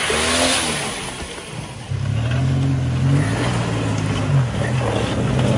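Engine of a lifted SUV revving up and down under load as it crawls up a rocky ledge, starting about one and a half seconds in.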